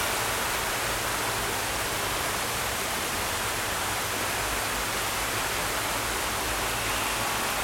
100台灣台北市中正區汀州路三段230巷23號 - 水聲潺潺 葉子颼颼 小鳥啾啾
水聲潺潺 葉子颼颼 小鳥啾啾